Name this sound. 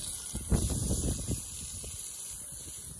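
sizzling pan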